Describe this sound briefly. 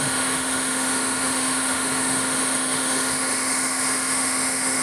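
Steady machinery running with a constant low hum from the Sany crane's engine and air-conditioning compressor.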